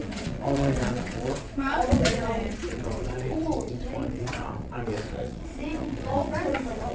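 Indistinct chatter of many students' voices overlapping in a classroom, with a sharp clatter about two seconds in.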